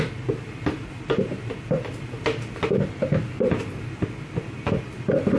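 Irregular light taps and clicks, a couple a second, from plastic soap-making containers and utensils being handled while soap batter is poured into a mold.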